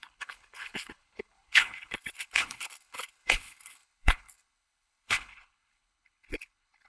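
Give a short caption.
A small firecracker going off in an irregular string of sharp bangs, about six loud ones with quieter pops between, ending in two small pops.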